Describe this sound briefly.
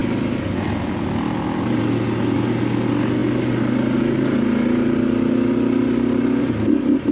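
Dual-sport motorcycle engine heard from the saddle, running at a steady trail speed.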